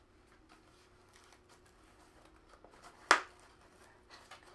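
A cardboard product box being handled and pried at, with faint rustling and small clicks, and one sharp, loud snap a little over three seconds in.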